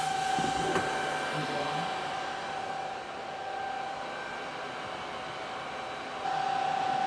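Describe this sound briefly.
Kaleido M6 coffee roaster's fan blowing air through the cooling tray of freshly roasted beans, a steady rush with a whine.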